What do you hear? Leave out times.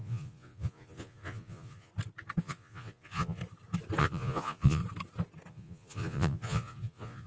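Sheet-metal cover of a switching power supply being slid off and handled.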